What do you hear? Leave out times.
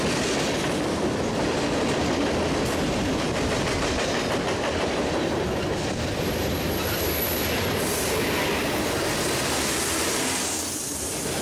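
Mixed freight train of covered hoppers, tank cars and flatcars rolling past, a steady, loud noise of steel wheels on rails.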